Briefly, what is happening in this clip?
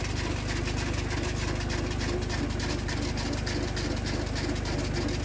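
Large water-cooled diamond core drill boring into rock, its motor running in a steady drone.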